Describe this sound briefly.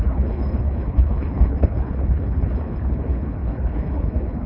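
Steady low rumble of a slow-moving Norfolk Southern manifest freight train's cars rolling across a stone arch bridge at a distance, with a few faint high clicks now and then.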